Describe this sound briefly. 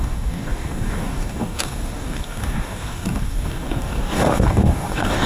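Water lapping against a plastic fishing kayak's hull, with a low wind rumble.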